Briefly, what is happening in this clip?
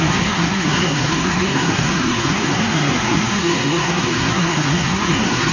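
Steady hum and rush of a central air-conditioning air handler running, heard through the ceiling return-air grille, with a few faint steady tones over it.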